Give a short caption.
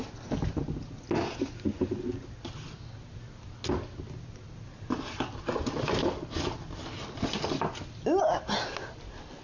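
Handling noises as a shoebox and its contents are moved about, with scattered knocks and clicks.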